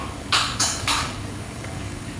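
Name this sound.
spatula on wok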